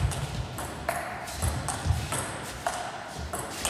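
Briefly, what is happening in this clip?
Table tennis ball clicking off rackets and bouncing on the table through several rallies.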